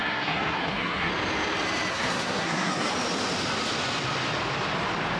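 Jet airliner's engines passing low overhead on approach to land, a loud steady rush of jet noise with a thin whine falling in pitch as it goes by.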